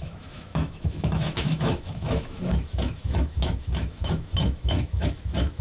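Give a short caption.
Adjustable metal ceiling-fan brace bar being turned by hand inside a ceiling hole to expand it out toward the joists, making a run of sharp clicks and knocks.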